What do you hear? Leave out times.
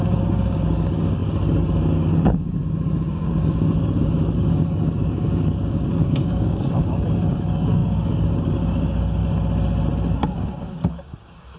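Motorcycle engine running steadily at low speed on a rough, rocky trail.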